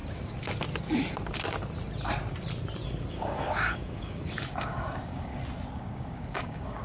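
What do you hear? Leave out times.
Leafy branches of a tamarind tree being pulled and snapped by hand.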